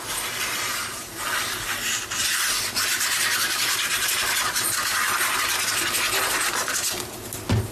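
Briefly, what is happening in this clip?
Paper rubbing and rustling as a sheet of patterned scrapbook paper is handled.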